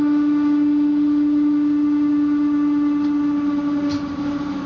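Passenger train running, heard from inside the carriage: a loud steady drone at one fixed pitch with overtones, which wavers slightly near the end.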